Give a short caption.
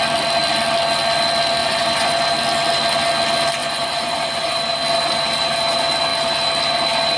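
Belt-driven wood thickness planer running, powered by a small engine: a steady mechanical drone with high, even whining tones from the spinning cutter head and drive.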